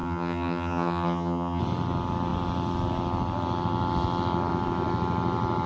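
Steady, loud drone of many held tones together: the humming of the guangan hummers on Balinese kites flying overhead. Wind rumbles on the microphone underneath.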